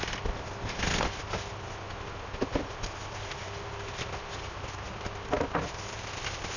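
Cardboard carton and plastic bag rustling and crackling as a PC case is unpacked, with a few louder scrapes about a second in, near three seconds and around six seconds, over a steady low hum.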